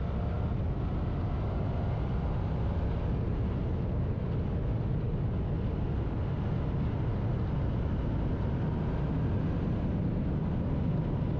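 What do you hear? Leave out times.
Motorcycle engine running at road speed under heavy wind rush on the microphone.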